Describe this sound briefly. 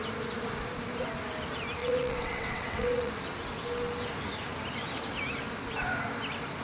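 Honeybees buzzing around an open Langstroth hive, a steady low buzz of flying bees.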